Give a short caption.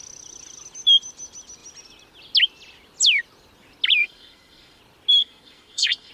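Common diuca finch (Diuca diuca) singing. It repeats phrases of sharp, quickly falling whistled notes mixed with short chirps, and each phrase carries a brief buzzy trill, with short pauses between phrases.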